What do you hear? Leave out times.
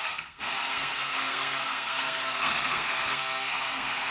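Kronos electric pick gun buzzing steadily with its needle in a patio door lock cylinder, raking the pins.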